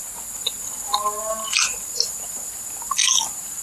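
Close-miked chewing of a mouthful of chicken satay: a few wet smacks and clicks of the mouth, spaced out with quiet gaps.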